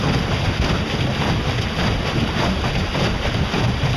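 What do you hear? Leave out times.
Pedal boat being pedaled through the water: a steady churning and splashing from its drive, mixed with wind buffeting the microphone.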